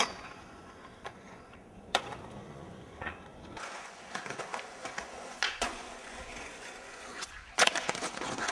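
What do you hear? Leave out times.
Skateboard street skating: polyurethane wheels rolling on concrete, with sharp cracks of the tail popping and the board landing, and grinding on a concrete ledge and a metal handrail.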